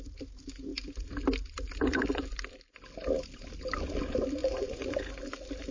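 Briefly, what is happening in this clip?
Water heard underwater as the diver swims: a steady low rumble with surging, gurgling water movement that swells and fades, and many scattered sharp clicks.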